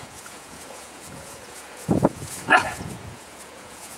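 A dog barks twice, about half a second apart, starting about two seconds in; the second bark is the louder.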